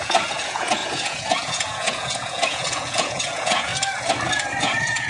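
Water splashing and sloshing at a hand pump and plastic buckets, with many small irregular splashes and knocks.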